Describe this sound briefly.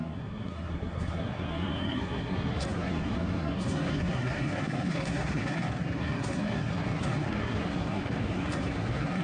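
CC 201 diesel-electric locomotive running as it hauls a string of tank wagons past at low speed.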